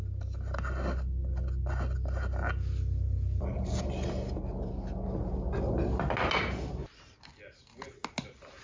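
Old upholstery fabric and staples being pried and pulled off a wooden footstool frame with a hand tool: scattered scrapes and clicks, loudest about six seconds in. Under them runs a steady low hum that cuts off suddenly near the end.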